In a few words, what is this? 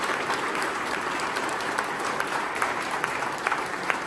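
applause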